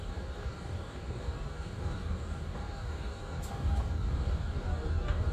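Low, steady rumble of heavy equipment engines running, getting somewhat louder about four seconds in.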